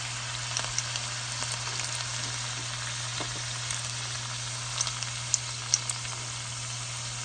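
Whole spices (cinnamon stick, bay leaves, star anise, cloves) and garlic frying in hot oil in a metal kadai: a steady sizzle with scattered small pops.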